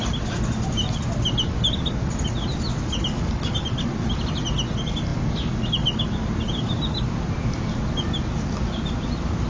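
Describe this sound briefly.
A brood of baby chicks peeping.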